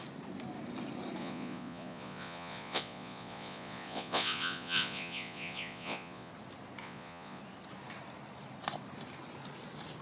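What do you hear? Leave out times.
A Staffordshire bull terrier chewing and tearing a foil party hat.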